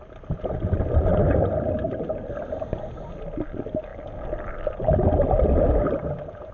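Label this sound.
scuba bubbles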